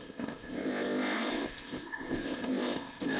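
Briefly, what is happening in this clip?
Dirt bike engine revving up and down in repeated throttle bursts while riding a woods trail, with a couple of sharp knocks along the way.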